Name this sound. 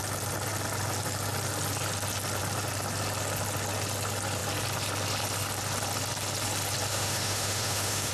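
frying chicken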